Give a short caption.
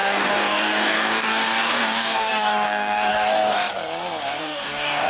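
Race car engine revving hard through a slalom course, climbing in pitch and dropping back at each gear change.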